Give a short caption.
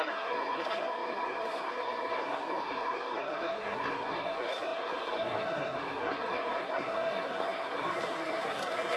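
Horn of an approaching railroad snowplow train sounding a series of blasts: three longer ones, the third the longest and loudest.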